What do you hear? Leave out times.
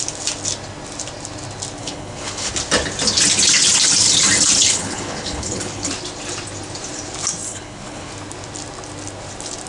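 Sushi rice being pressed and spread over a nori sheet by hand, with scattered soft sticky clicks and pats.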